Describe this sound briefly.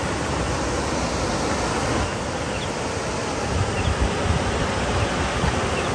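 Small waterfall: a steady, loud rushing of falling water.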